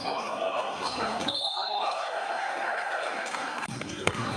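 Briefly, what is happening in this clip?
A basketball dribbling and bouncing on a gym floor during play, the strikes echoing in a large hall, with players' voices throughout.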